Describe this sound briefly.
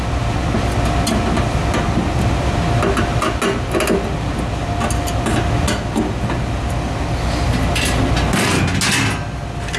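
Steady low machine hum with scattered clicks and knocks of hands handling the laser cutter's switch panel and power cable.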